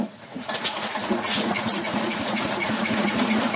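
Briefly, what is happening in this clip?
13 hp single-cylinder Hatz diesel being spun over with its hand crank.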